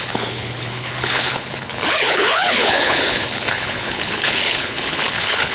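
Kuiu Storm Star tent's door zip being pulled open by hand: a long rasping unzip, loudest about one and a half seconds in.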